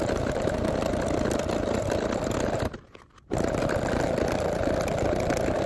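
Electric sewing machine running a single straight stitch through the layered fabric edge of an envelope, stopping for about half a second a little after two and a half seconds in, then stitching on.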